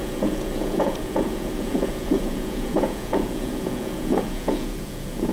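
Recorded auscultation heart sounds: paired beats about once a second, slightly uneven in rhythm, over a steady hum. This is a teaching recording of a split first heart sound with arrhythmia.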